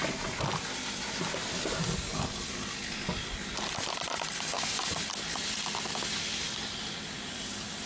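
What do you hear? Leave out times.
Steady hiss of a soft-wash spray wand jetting cleaning solution.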